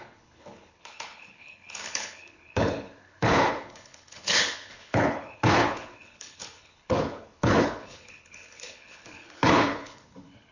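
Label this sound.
pliers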